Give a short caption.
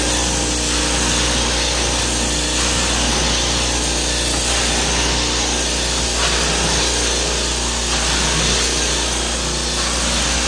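Carpet steam-cleaning extraction wand working over carpet: a steady rushing of suction and spray that swells and dips with each push-pull stroke.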